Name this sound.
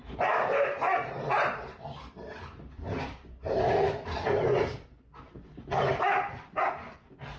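dog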